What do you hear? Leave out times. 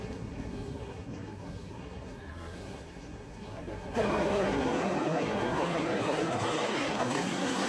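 Freight train of double-stack intermodal cars rolling past close by: a steady rumble of steel wheels on the rails, with clacking and some wheel squeal.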